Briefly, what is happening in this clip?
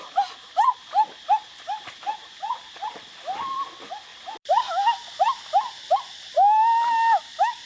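Frogs calling in a flooded rice paddy.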